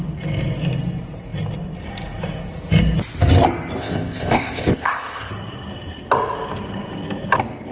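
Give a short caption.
Rusty cast-iron meat grinder parts being scraped and pried with a hand tool: gritty metal-on-metal scraping with scattered sharp clicks.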